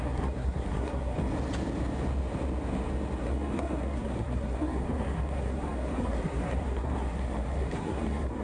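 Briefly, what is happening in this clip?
Passenger train running at speed, heard from inside the carriage: a steady low rumble with an even rushing noise over it.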